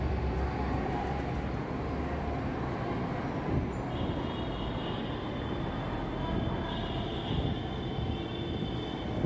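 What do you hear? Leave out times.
Steady road traffic passing on a busy city road.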